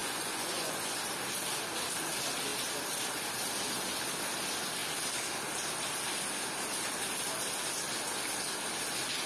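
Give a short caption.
Steady rain pouring down: an even, unbroken hiss with no letup.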